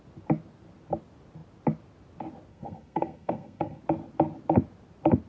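Kitchen knife chopping an apple on a cutting board: a few separate knocks of the blade on the board, then a quicker run of about three chops a second.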